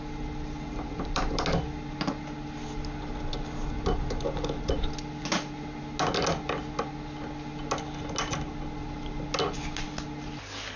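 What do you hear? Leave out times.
Metal brake parts, bolts and hand tools clinking and clanking at irregular intervals while a brake caliper and adapter bracket are test-fitted to a front hub.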